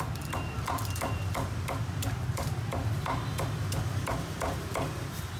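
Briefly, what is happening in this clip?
Cleaver chopping roast pork on a thick round wooden chopping block.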